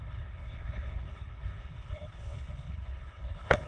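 A golf club striking a ball off a practice hitting mat: one sharp crack about three and a half seconds in, over a steady low rumble.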